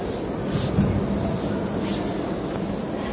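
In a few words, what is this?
footsteps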